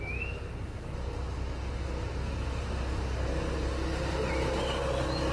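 A motor vehicle's engine running steadily with a low hum, growing louder through the second half. A brief high chirp comes just after the start.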